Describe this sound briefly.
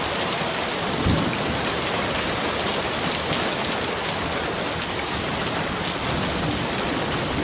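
Steady, even hiss like falling rain.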